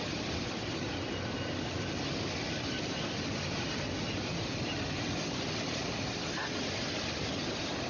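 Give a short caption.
Super typhoon wind blowing hard and without a break, a loud steady rush of noise that buffets the microphone: the storm strengthening toward its peak.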